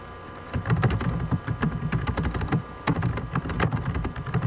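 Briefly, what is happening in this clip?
Typing on a computer keyboard.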